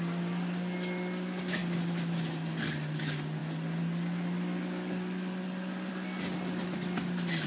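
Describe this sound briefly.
Electric centrifugal juicer's motor running, its pitch sagging several times under load as produce is pushed down the chute, with clicks and rattles of pieces hitting the spinning basket.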